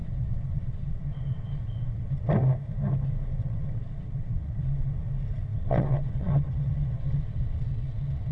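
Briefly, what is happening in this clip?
Steady low rumble of a car driving on a wet road, heard from inside the cabin.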